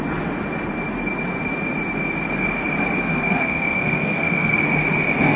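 Moscow Metro train at the platform pulling out: a steady rumble with one steady high squeal, growing gradually louder.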